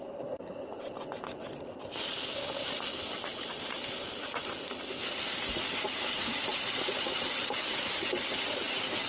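Chopped chilies and shallots frying in hot oil in a nonstick pan. A sizzle starts suddenly about two seconds in and grows louder a few seconds later. Scattered light clicks come from the spatula stirring against the pan.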